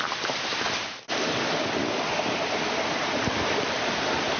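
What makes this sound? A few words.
stream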